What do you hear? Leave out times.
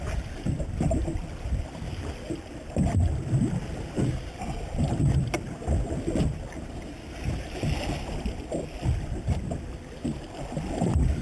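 Water slapping and sloshing against a small boat's hull in irregular low knocks.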